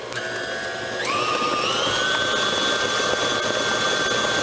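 KitchenAid stand mixer running, its beater working a thick batter; about a second in the motor whine rises in pitch as it speeds up, then holds steady.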